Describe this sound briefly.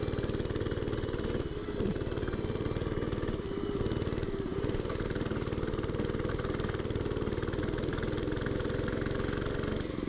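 Oryxearth 105cc mini bike's small four-stroke single-cylinder engine running as the bike is ridden.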